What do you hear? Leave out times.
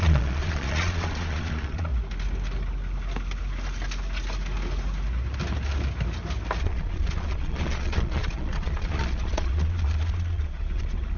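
Humvee's V8 diesel engine running under load as it drives over rough off-road ground, with the cab rattling and knocking, heard from inside the cab.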